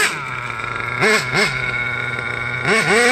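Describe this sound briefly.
The small nitro engine of an HPI Savage XL RC monster truck, revving up and down again and again as the truck is driven around.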